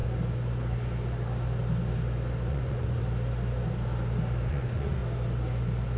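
Steady low hum with a faint hiss, unchanging, with no distinct events.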